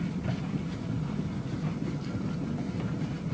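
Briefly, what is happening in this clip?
Replica of Stephenson's Rocket steam locomotive on the move.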